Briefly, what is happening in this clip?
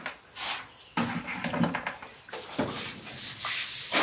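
Handling noises around a small gasoline water pump: a plastic oil jug and bucket knocking and scraping on a concrete floor, and liquid poured through a funnel into the pump, in uneven clatters and short noisy bursts. Birds or chickens call faintly in the background.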